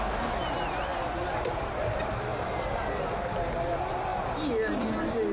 新莊區立德里, New Taipei City - Baseball field
Baseball field, Cheers and refueling sound baseball game, Binaural recordings, ( Sound and Taiwan - Taiwan SoundMap project / SoundMap20121115-31 )